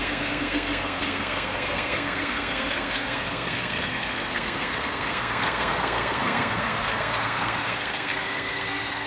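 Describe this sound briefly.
Battery-powered Tomy Trackmaster toy locomotive running along plastic track pulling express coaches: a steady motor whir mixed with the noise of wheels on the track.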